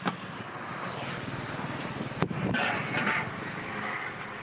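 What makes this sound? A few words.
utensils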